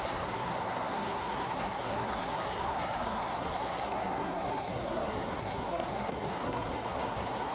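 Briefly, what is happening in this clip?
Highway driving noise from a moving car with the window down: a steady rush of tyres and wind, with semi-trucks running alongside.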